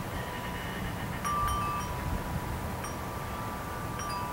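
Wind chimes ringing, with several metal tones overlapping and ringing on. A fresh strike comes about every second and a half, over a steady low rumble.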